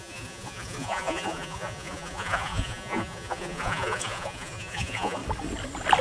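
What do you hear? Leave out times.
Kayak paddle working the water.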